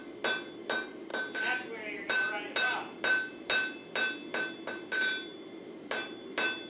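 Hand hammer striking red-hot wootz crucible steel on an anvil, a steady run of blows about two to three a second, each with a bright ring. The hammering pauses briefly a little past halfway, then resumes.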